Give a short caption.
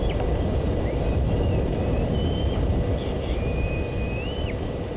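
A bird calling again and again.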